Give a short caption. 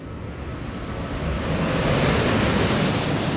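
E5-series Shinkansen passing through the station at over 300 km/h without stopping.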